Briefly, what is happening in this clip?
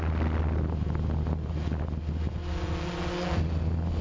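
Camera drone's motors and propellers humming steadily, the pitch shifting a few times as it manoeuvres, with wind noise on the microphone.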